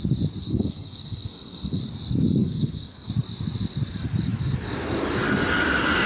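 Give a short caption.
Shinkansen bullet train passing at speed on the viaduct.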